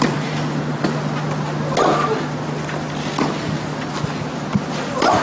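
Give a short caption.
Tennis racket strikes in a baseline rally on a clay court.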